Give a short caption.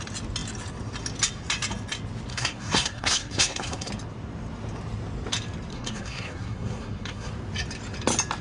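Stainless-steel exhaust downpipe and its V-band flange clinking and knocking against metal parts as it is worked into place: a run of irregular, sharp metallic clinks.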